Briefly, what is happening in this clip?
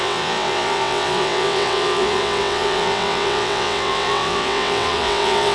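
An RC hydraulic excavator's pump gives a steady mechanical whine with one held tone.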